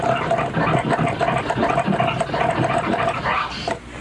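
Crab scratch on a vinyl turntable: the record's sample is cut on and off in a rapid run of stutters by the mixer's crossfader, flicked with several fingers in turn, breaking off near the end.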